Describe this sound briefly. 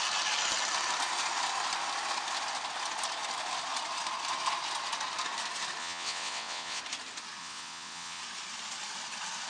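Hornby O gauge tinplate model trains running on tinplate track: a steady metallic rattle and hiss of wheels and mechanism.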